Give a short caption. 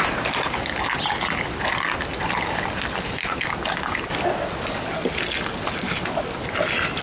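Weimaraner chewing and biting on a large piece of raw meat, with irregular wet crunches and clicks of its jaws.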